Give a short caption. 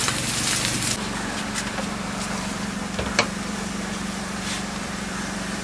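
Food-preparation sounds in a food-truck kitchen: a steady low hum.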